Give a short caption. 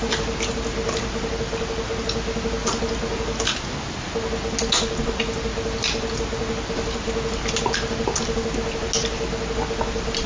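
Close-miked eating of a seafood boil.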